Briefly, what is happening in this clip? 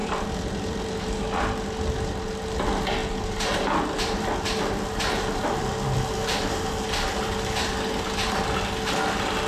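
Road bike's Shimano 105 drivetrain worked during derailleur adjustment: the chain running over the sprockets with scattered clicks and ticks, over a steady hum.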